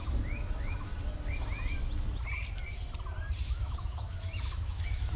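Outdoor ambience: small birds chirping with many short, quick calls, over a steady high-pitched insect drone and a low rumble.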